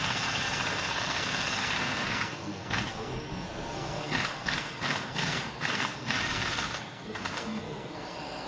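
Air impact wrench hammering on a fastener of a tractor differential: a long continuous run, then a string of short trigger bursts a couple of seconds later and a few more near the end.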